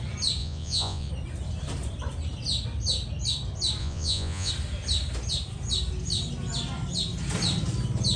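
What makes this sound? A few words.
bird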